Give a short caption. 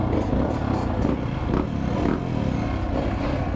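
Yamaha XT250's single-cylinder four-stroke engine running as the bike rides off and pulls along a dirt trail, the engine note shifting with the throttle.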